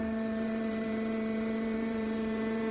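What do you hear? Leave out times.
Hydraulic power unit of a scrap-car metal baler running with a steady, pitched whine.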